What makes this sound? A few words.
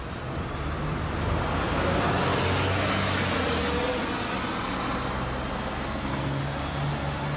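traffic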